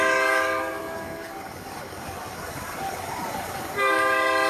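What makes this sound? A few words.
ship horn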